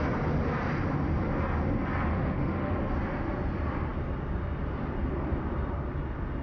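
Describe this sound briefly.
Jet engine noise from a Boeing 787-8 climbing out after takeoff. A steady, loud noise slowly fades and loses its high end as the airliner pulls away.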